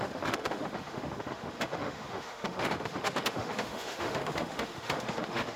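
Express passenger train running at speed, heard from an open coach door: the wheels clatter in quick, irregular clicks over the track while wind rushes steadily over the microphone.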